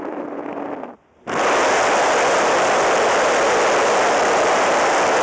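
Wind rushing over the microphone of a hang glider's onboard camera in flight. It cuts out for a moment a little past half a second in, then comes back much louder and harsher, overloading the microphone.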